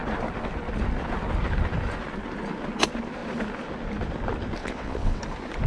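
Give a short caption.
Mountain bike rolling over a dry dirt and gravel trail, its tyres crunching and its parts rattling in sharp clicks, under gusts of wind buffeting the camera microphone in a low rumble.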